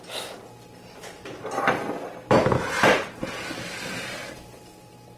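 Items handled on a kitchen counter: a few light knocks, then a louder clatter and scrape about halfway through, followed by a soft fading hiss.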